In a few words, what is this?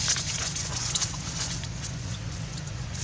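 leaf rustling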